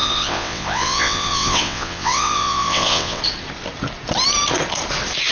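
Very young kittens mewing: four high, thin mews, the second and third long and drawn out, the last short. Short clicks fall between them, and a brief breathy rush comes near the end.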